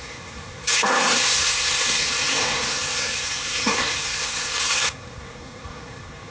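Chopped onion dropped into hot oil in an aluminium kadai, bursting into a loud sizzle about half a second in that slowly dies down, then cuts off abruptly about five seconds later.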